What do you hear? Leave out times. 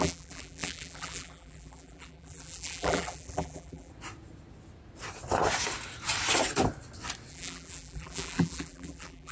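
Sheets of scrapbook paper being leafed through by hand: faint rustles and slides of paper, coming in small clusters with short pauses between.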